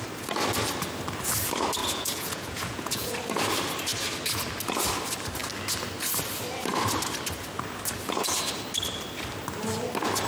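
Tennis rally on an indoor hard court: racket strikes on the ball, about seven of them roughly a second and a half apart, ringing in a large hall.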